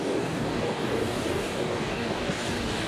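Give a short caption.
Freight cars of a mixed freight train (tank cars, hoppers and boxcars) rolling past close by: a steady, loud rumble of steel wheels on rail with clattering over the rail joints.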